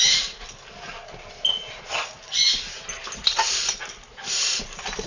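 A dog reverse sneezing: a run of short, harsh breaths in quick succession, with brief pauses between them.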